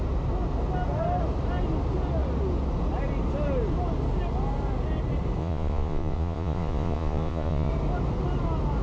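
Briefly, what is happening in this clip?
Steady, loud drone of a light aircraft's engine and propeller heard from inside the cabin, with indistinct voices over it at times.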